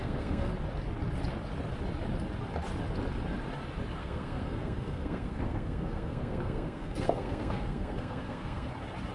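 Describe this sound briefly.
Lexus GX 460 on BFGoodrich KO2 all-terrain tyres driving a gravel dirt road: a steady rumble of tyres on dirt and gravel with the suspension working, broken by a few sharp ticks.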